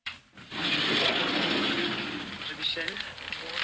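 Cellophane wrapping on a large bouquet of flowers rustling and crinkling as it is handled. It starts suddenly, and voices join in near the end.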